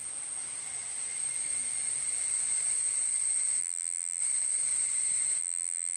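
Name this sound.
insect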